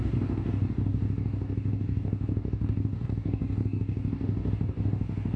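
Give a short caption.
Hyosung GT650R's 650 cc V-twin idling steadily through its custom-made exhaust, a low, heavy, even note with no revving.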